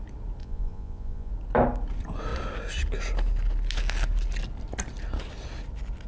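A short, loud voiced sound about one and a half seconds in. Then a crusty white bread loaf is torn apart by hand, its crust crackling in quick sharp snaps, with a few light clicks after it.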